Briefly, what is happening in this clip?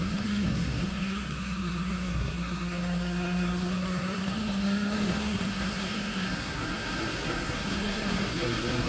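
Porsche 718 Clubsport's flat-six engine heard from inside the car at speed on track, holding a steady pitch under a haze of road and wind noise.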